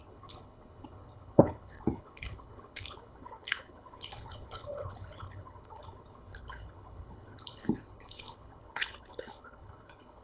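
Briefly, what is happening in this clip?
Close-miked eating sounds: many short, wet clicks and smacks of a mouth chewing soft sabudana khichdi, with fingers squishing through the sticky sago pearls on a steel plate.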